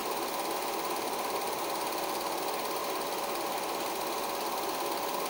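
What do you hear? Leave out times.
16mm film projector running steadily, with a constant hum in its sound.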